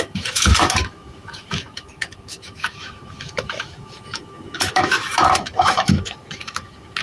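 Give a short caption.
Scattered clicks, taps and short clattering scrapes of a car stereo being taken apart by hand, as plastic front-panel parts, the metal casing and a screwdriver are handled, with several louder bursts of clatter. A faint steady hum lies underneath.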